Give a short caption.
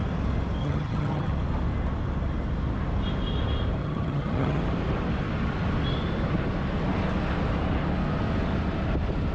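City road traffic: a steady rumble of engines and tyres, with short horn toots sounding a few times.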